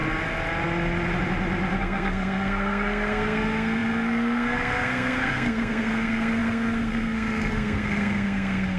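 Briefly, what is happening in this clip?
The Ford Cosworth DFV V8 of a Lotus 91 Formula One car, heard onboard at racing speed. Its note rises and falls several times as it speeds up and slows, with a couple of sudden steps in pitch.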